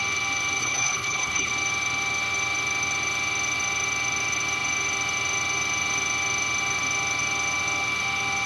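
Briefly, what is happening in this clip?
Hobby milling machine face-milling a titanium connecting rod with a carbide end mill.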